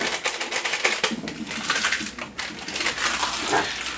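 A utensil stirring quickly in a small bowl, clicking and scraping against its sides in a rapid, irregular run as a sauce-mix packet is mixed into milk.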